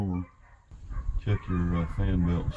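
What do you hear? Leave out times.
Short, wordless, pitched vocal sounds in two runs.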